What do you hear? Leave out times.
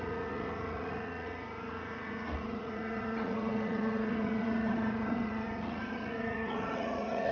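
Automatic sawdust baler's hydraulic power unit running.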